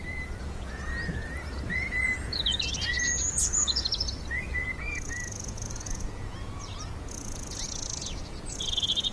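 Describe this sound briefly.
Wild songbirds chirping and twittering, many short overlapping calls.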